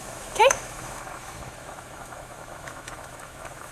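A pot boiling steadily on the stovetop, with one short rising squeak about half a second in.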